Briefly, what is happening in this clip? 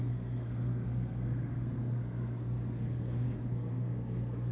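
A steady low hum over an even rushing background.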